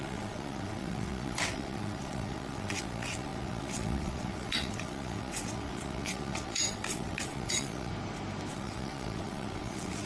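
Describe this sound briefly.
Steel spoon stirring a thick face-pack paste in a steel bowl.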